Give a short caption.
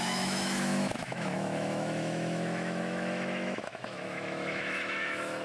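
Rally car engine at full throttle on a flat-out run, its note climbing as it nears.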